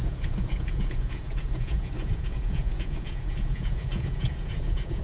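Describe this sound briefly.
In-cab sound of a Jeep Grand Cherokee ZJ crawling over a rocky dirt trail: a steady low rumble of engine and tyres on gravel, with a few scattered small clicks and knocks.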